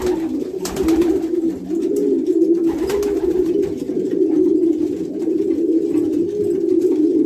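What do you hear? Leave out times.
Newly paired racing pigeons courtship-cooing.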